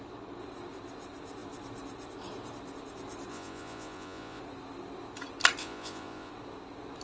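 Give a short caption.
Felt-tip marker caps clicking off and on as colours are switched: a few sharp clicks.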